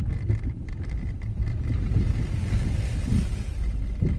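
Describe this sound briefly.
Car driving on a narrow road, heard from inside the cabin: a steady low rumble of engine and tyres, with a couple of brief swells of hiss.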